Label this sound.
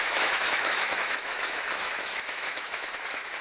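audience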